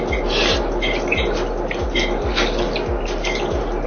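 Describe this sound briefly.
Close-up mouth sounds of someone eating Korean spicy chicken ramen.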